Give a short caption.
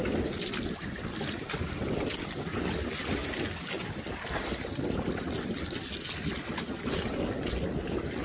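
Wind rumbling on the microphone over water sloshing around a small boat, with scattered sharp ticks and splashes.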